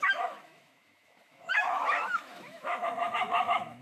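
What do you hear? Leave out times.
Dogs barking and snarling at each other in a fight, in repeated bursts of rapid barks with short gaps between them.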